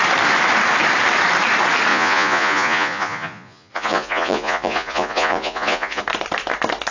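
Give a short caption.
Audience applause.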